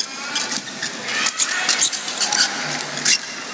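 Badminton doubles rally: a quick, irregular run of sharp racket strikes on the shuttlecock, mixed with short high squeaks of court shoes on the floor.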